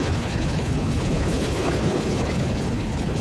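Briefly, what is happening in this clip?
Freight train cars, mostly tank cars and covered hoppers, rolling past close by: a loud, steady rumble of steel wheels on rail with repeated clicks as the wheels cross rail joints.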